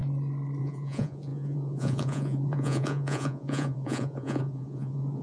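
Polystyrene foam packing rubbing and squeaking against the box as a diesel air heater is worked out of it: a quick run of short scraping rubs in the middle, over a steady low hum.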